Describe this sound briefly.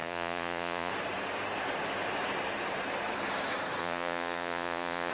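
Land Rover Defender 90's diesel engine running steadily at low revs, a low hum, under a continuous rushing hiss of floodwater as the vehicle wades slowly through it.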